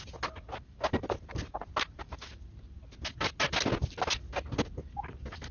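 Small tools and hardware clattering and scraping on a wooden workbench as they are picked up and put away: irregular clicks and knocks, busiest about half a second in and again about three and a half seconds in.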